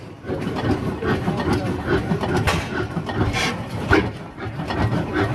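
The engine of a Fairbanks-Morse 15-25 hp tractor running, a continuous clatter with a few sharper knocks scattered through it.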